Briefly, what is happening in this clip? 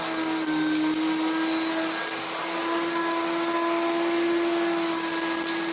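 Upright XL Pro Plus vacuum cleaner running on carpet, a steady motor whine with rushing air, as it sucks up clumps of fluff in a mess test.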